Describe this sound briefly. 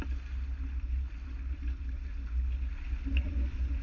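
Wind buffeting the microphone and water rushing and spraying off the hulls of a Hobie 16 catamaran sailing fast.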